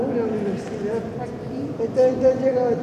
Catedral, Salamanca, Espanha, Catedral ambient
Salamanca_Cathedral, people, spanish, kids, birds, interiors ressonace